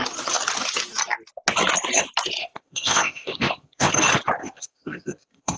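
Hands moving and arranging small pieces of cut glass on a glass sheet laid over newspaper: a series of scratchy scraping and rustling bursts, each about half a second to a second long.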